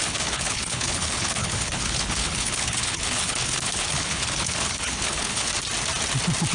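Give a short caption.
Rain mixed with small ice pellets pattering steadily on a car's metal hood and windshield: a dense, even patter of fine ticks.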